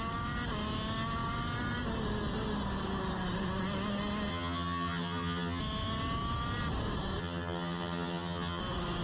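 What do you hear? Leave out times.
TM KZ-R1 125cc two-stroke shifter kart engine at race pace, its pitch climbing as the kart accelerates and dropping as it slows for corners, over and over.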